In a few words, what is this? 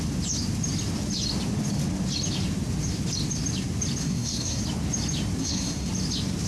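bird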